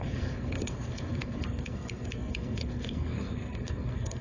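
A cat crunching dry kibble: a run of crisp crunches, about four to five a second, then a sharper single crunch near the end, over a steady low hum.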